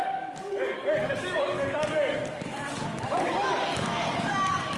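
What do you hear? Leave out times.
Players and spectators calling out and talking in a sports hall, with a basketball being dribbled on the court floor.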